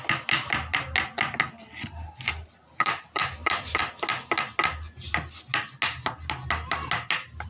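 Quick, even run of sharp clicking strokes on a curved boar's tusk as it is worked by hand, about four to five a second. They break off for a moment about one and a half seconds in, then go on again until near the end.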